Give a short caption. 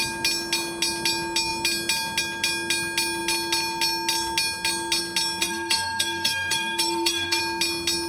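Level crossing's Westinghouse hybrid bell ringing in rapid, even strokes as the crossing activates.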